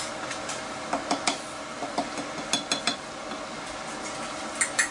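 Wooden spatula stirring thick cream stew in a stainless steel pot, giving scattered light knocks and clicks against the pot, in small clusters, over a steady background hum.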